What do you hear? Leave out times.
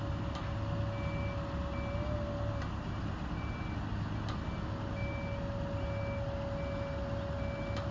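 Link-Belt crawler crane's diesel engine running steadily under load, with a whine that shifts pitch a few times as the crane swings a precast concrete bridge girder. Over it a motion warning alarm beeps regularly, a high, even beep repeating throughout.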